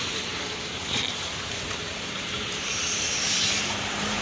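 Steady outdoor background noise of wind on the microphone and road traffic, with a low steady hum coming in about halfway through.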